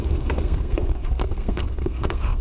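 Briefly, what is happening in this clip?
Wind buffeting the microphone of a bicycle-mounted camera while riding, a steady low rumble.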